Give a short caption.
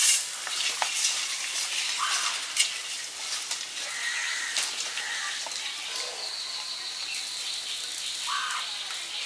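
Water poured into a hot metal pot of frying fish and taro hisses and sizzles loudly.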